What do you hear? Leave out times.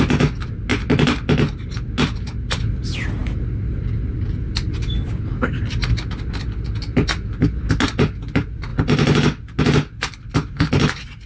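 Hammer striking the handle of a flathead screwdriver driven against the far bearing in a BMX mid bottom bracket shell, to knock the bearing out.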